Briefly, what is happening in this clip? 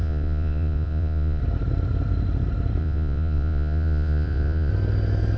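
Royal Enfield Continental GT650's parallel-twin engine running steadily under way at low speed.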